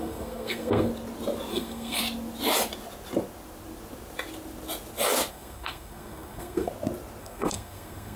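Packing material being handled: foam inserts and a cardboard box and folder rubbing and scraping, with light taps. The strongest scrapes come about a second in, just before three seconds and about five seconds in.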